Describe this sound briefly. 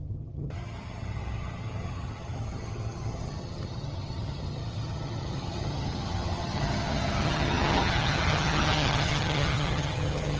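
Dacia Duster 4x4 on a dirt forest track: first a loud low rumble of driving.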